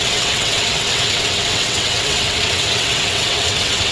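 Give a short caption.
Shrimp and baby carrots sizzling in oil on a hot ridged grill plate: a steady, even hiss.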